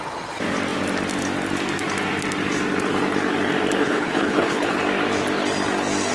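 Wood campfire crackling, with scattered sharp pops, over a steady low motor-like drone.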